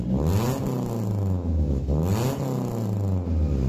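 Daihatsu Xenia engine revved twice through an aftermarket NDK DK 03 v3 muffler, the pitch rising about half a second in and again about two seconds in, each time dropping back down.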